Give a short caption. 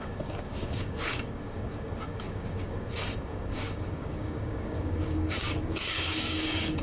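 Aluminium track being slid and pressed onto the rail of a pleated RV blind: scattered clicks and taps of metal and plastic.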